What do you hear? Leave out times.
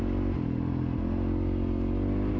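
Yamaha WR450F dirt bike's single-cylinder four-stroke engine running steadily under way, heard from on the bike.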